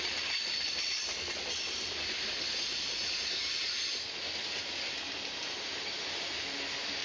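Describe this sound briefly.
Covered hopper cars of a freight train rolling past close by: continuous wheel-on-rail rumble with a steady high-pitched squeal from the wheels.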